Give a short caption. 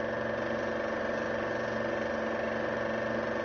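Film projector running.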